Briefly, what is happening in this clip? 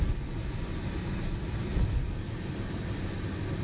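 Steady low rumble of tyre and wind noise from an electric car driving along the road, swelling unevenly.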